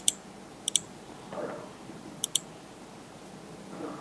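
Computer mouse button clicking: three quick pairs of faint, sharp clicks, spread over a few seconds.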